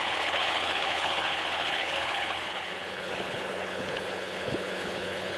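Diesel engines of John Deere tractors working in a field. First a 6000-series tractor pulls a trailed machine. About two and a half seconds in, the sound changes to a John Deere 7920's six-cylinder diesel running steadily as it pulls a cultivator, with a few short knocks.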